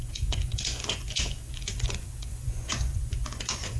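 Plastic LEGO bricks clicking and clattering in irregular, rapid ticks as pieces are handled and pressed together, with two sharper clicks about a second in, over a low steady hum.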